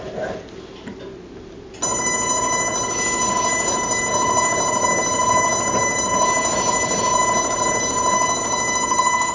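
A file squealing against a brass clock fusee turning in the lathe: a loud, steady, high-pitched squeal that starts suddenly about one and a half seconds in and cuts off abruptly near the end, as the file chatters on the soft brass.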